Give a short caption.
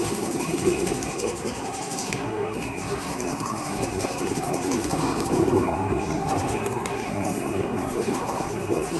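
Graphite pencil shading on drawing paper: a quiet, steady rubbing of the pencil tip across the paper.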